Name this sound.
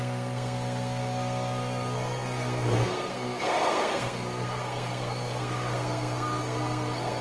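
vacuum cleaner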